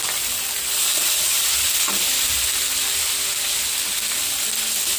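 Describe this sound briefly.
Onions, tomatoes and spices sizzling in butter in a non-stick kadai, stirred with a wooden spatula, with a few short knocks of the spatula against the pan.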